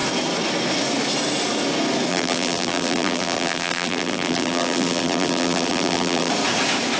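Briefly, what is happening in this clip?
Old Lisbon tram 28 car heard from inside the cabin as it runs along the rails: a steady loud rattle and clatter of the car and its wheels.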